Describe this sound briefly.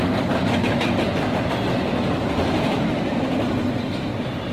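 Intermodal freight train's cars rolling past close by: a steady rumble of steel wheels on rail, with the clickety-clack of wheels over rail joints.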